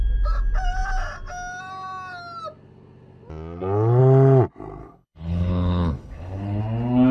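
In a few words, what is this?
cow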